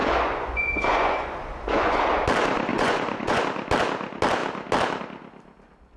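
Rapid 9mm pistol fire from a Smith & Wesson M&P9 Pro, about a dozen shots, each with a short echo. In the middle comes a fast string of six sharp shots about two a second, then a brief pause and a few more shots near the end.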